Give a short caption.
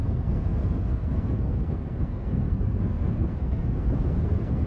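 Boeing 757-200's Pratt & Whitney jet engines at takeoff thrust, a steady low rumble as the jet lifts off and climbs away, mixed with strong wind buffeting the microphone.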